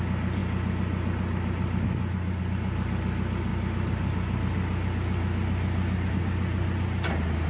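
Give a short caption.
A narrowboat's diesel engine running steadily at slow speed: a deep, even hum.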